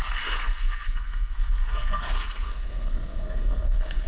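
Kayak paddle strokes through river water, with water lapping at the kayak's hull, over a steady low rumble. There are splashier moments about half a second and two and a half seconds in.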